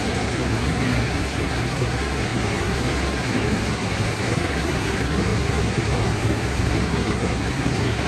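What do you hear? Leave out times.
Heavy rain beating steadily on a car's roof and windshield, heard from inside the cabin over the car's running and wet-road noise.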